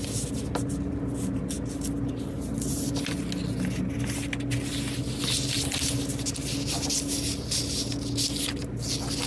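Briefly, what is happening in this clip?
Paper rustling and crinkling as a kraft-paper notebook and its napkin-paper cover are folded and handled, with scattered taps and clicks.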